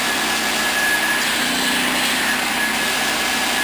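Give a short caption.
Swing saw's 700 mm circular blade spinning, driven by a 13 hp petrol engine running steadily with a high whine. The blade cuts through firewood a few times, the whine dipping briefly at each cut.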